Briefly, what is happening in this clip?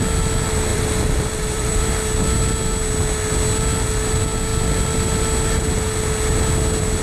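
A radio-controlled FPV model aircraft's motor and propeller running at a steady speed in flight, heard from the onboard camera, with a constant whine and heavy wind rumble on the microphone.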